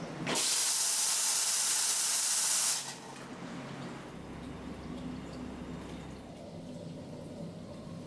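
Espresso machine steam wand, a La Marzocco Linea Mini, opened for a purge: a loud burst of steam hiss starts about half a second in and cuts off sharply after about two and a half seconds.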